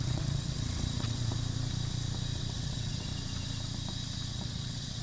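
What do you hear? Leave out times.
A vehicle engine running with a steady low hum that slowly fades away, with a few faint ticks over it.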